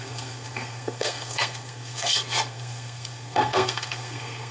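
Hard plastic clicks and taps from a stamp pad and a clear acrylic stamp block being handled: a few scattered taps, with a louder double click about three and a half seconds in.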